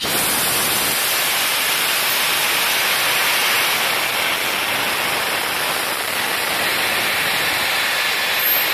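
Compressed air blasting out of an open brass ball valve on an air compressor tank: a loud, steady hiss that starts almost at once and holds level. The expanding air comes out so fast and so cold that the valve ices up.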